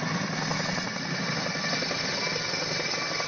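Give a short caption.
Boeing CH-47 Chinook tandem-rotor helicopter running loud and steady, its rotors beating rapidly over a steady high turbine whine.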